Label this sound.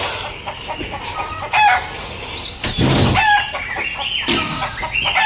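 chicken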